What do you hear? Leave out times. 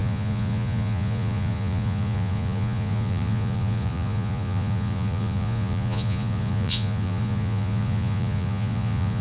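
A steady low hum throughout, with a few scattered light clicks and taps of plastic spoons against a small ceramic bowl and dishes.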